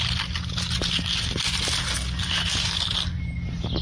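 Close crinkling and rustling handling noise: a hand and jacket sleeve rubbing right at the phone's microphone for about three seconds, stopping suddenly.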